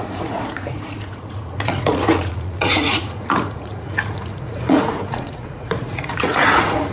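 A metal spoon stirring a thick meat curry in a large metal pot, scraping through the gravy and knocking against the pot's sides in irregular clanks. The sharpest clank comes about four and a half seconds in, over a low steady hum.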